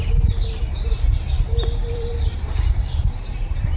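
Small birds chirping faintly, over a low, uneven rumble on the microphone.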